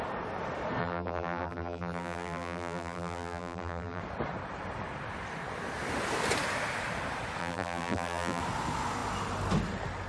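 Boeing 747 freighter's four jet engines giving a steady rushing roar as it passes low on landing approach, swelling slightly about two-thirds through. Wind knocks on the microphone near the end.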